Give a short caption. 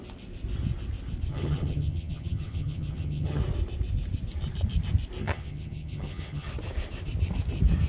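A steady, high-pitched chorus of insects with a fast, even pulse, over a low rumble of wind on the microphone.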